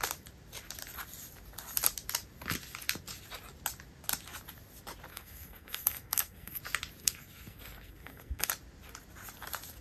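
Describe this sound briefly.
Thin clear plastic photocard sleeves crinkling and rustling as trading cards are slid in and out of them and handled, with small irregular clicks and crackles; faint.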